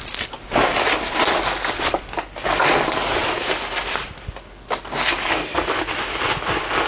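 Hands scooping and rummaging through foam packing peanuts in a cardboard box: an uneven crinkly rustling with many small crackles, rising and falling in bursts as each handful is moved.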